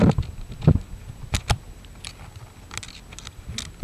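Handling noise from a salvaged camera optics unit held and moved against a camera lens, close to the microphone: irregular sharp clicks and taps, about eight of them, with some rubbing in between.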